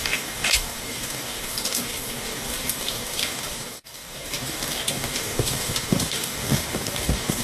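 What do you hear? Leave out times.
Steady rain pattering, an even hiss dotted with fine drop ticks.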